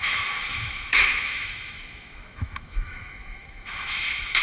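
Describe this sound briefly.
Airsoft gunfire: scattered sharp cracks, some single and some in quick runs, each ringing briefly off the plywood walls of an indoor arena.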